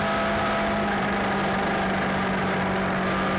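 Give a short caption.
Motorcycle engine running steadily at cruising speed, heard from a camera mounted on the bike, over a continuous rush of noise.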